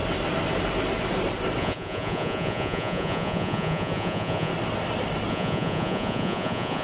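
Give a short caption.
Metal lathe running steadily in a machine shop, a continuous machine noise with a low hum, while a motorcycle crankshaft end is machined for threading.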